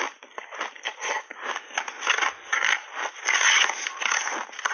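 Crushed ice coated in matcha milk powder being bitten and chewed up close, a dense run of irregular crunches and crackles, with a metal spoon scraping the plastic tub as more is scooped.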